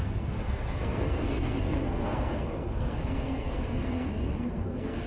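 Mountain bike rolling fast down a dirt trail: a steady rumble of wind buffeting the microphone over the sound of the tyres on soil.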